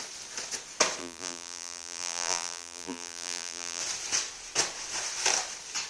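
Paper towel being pulled off a roll and shaken, rustling and crinkling in irregular bursts, with a few soft knocks.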